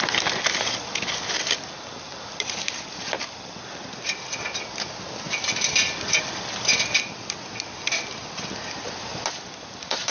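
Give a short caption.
Wood campfire crackling, with sharp pops scattered throughout, and wood knocking as the burning logs are shifted with a stick.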